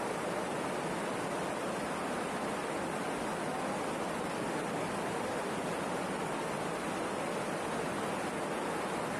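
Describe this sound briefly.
Heavy rain pouring down, a loud, steady, unbroken hiss that does not let up.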